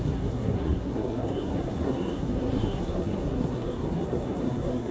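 Outdoor ambience: a steady low rumble, with a few faint, short high chirps through the middle.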